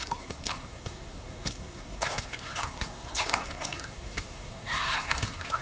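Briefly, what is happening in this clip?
Pond water sloshing and dripping in faint, irregular splashes as a long pole is worked through it.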